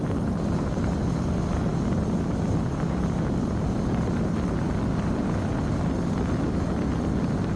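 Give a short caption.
Wind buffeting the microphone of a moving motorbike at road speed, over a steady low drone of engine and tyres on asphalt.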